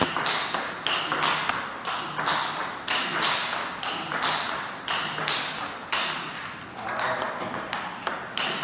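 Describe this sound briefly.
Table tennis rally: the celluloid-type plastic ball is struck by rubber-faced paddles and bounces on the table, making a quick, steady run of sharp clicks that ring briefly in a large hall.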